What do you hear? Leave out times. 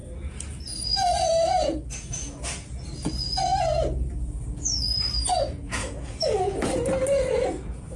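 An animal whimpering.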